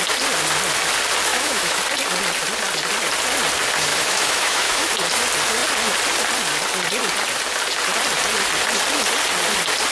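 Steady rain-like noise with a low, indistinct voice speaking beneath it, with a few faint drip-like ticks: a subliminal's masked affirmation track.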